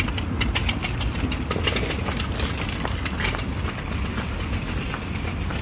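A kick scooter's small hard wheels clicking and rattling over a concrete ramp, the clicks densest in the first half and thinning out, over a steady low rumble.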